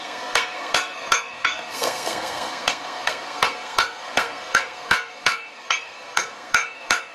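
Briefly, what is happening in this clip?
A blacksmith's hand hammer strikes red-hot, freshly forge-welded steel from a horseshoe rasp on an anvil, and the anvil rings with each blow.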